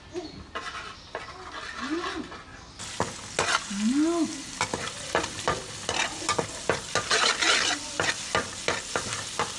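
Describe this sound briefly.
Minced garlic sizzling in hot oil in a steel wok.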